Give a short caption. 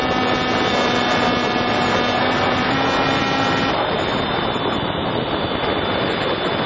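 Motor and propeller of a Penguin FPV plane whining steadily over a loud rush of wind on the onboard camera's microphone.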